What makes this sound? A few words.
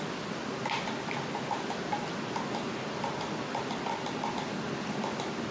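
computer mouse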